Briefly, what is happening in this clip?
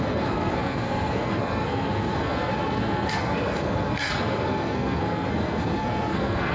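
Cordless drill boring a large hole through an aluminium intercooler pipe, heard over steady loud noise.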